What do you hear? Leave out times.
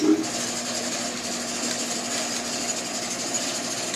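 Aquarium air pump and filter running.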